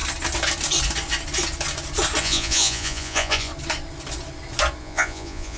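A dog moving about on a hard floor, with irregular clicks and scuffs from its claws and feet as it jumps up and settles.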